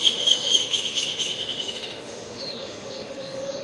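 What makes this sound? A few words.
birds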